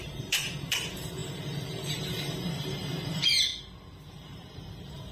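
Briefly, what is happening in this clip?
Indian ringneck parakeet giving a run of short calls.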